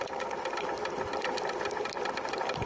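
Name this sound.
mechanical hum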